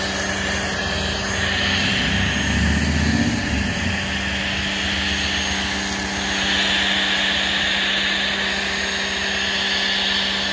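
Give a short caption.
Greenworks 2000 PSI electric pressure washer running steadily, its motor hum under the hiss of a foam cannon spraying soap.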